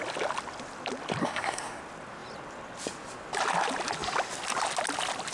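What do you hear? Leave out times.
Light splashing and sloshing of lake water as a hooked cutthroat trout is brought in.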